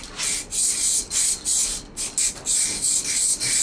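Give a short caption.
Aerosol spray-paint cans hissing in many short bursts with brief gaps between strokes.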